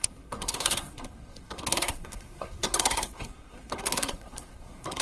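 Ratcheting jack wrench cranking a car jack: quick runs of ratchet clicks with each back-and-forth stroke of the handle, about one stroke a second, as the jack works easily.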